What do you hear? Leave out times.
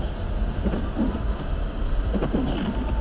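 Car driving, heard from inside the cabin: a steady low road-and-engine rumble, with fainter sounds coming and going over it.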